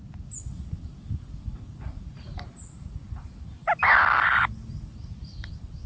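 Black-shouldered kite feeding on a mouse: soft clicks and rustles of beak and feathers over a low rumble, with a loud half-second hissing rustle about three and a half seconds in. A few faint high chirps sound now and then.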